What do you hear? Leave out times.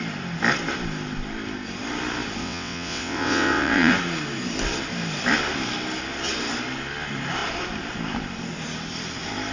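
Onboard sound of a motocross bike's engine, revving up and falling back again and again as the throttle is opened and shut around the dirt track, with a few short sharp knocks along the way.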